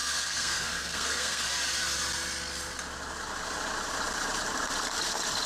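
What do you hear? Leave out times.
Diesel engine of a Magirus turntable ladder truck running steadily to drive the ladder's hydraulics.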